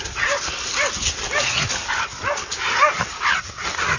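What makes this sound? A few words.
dog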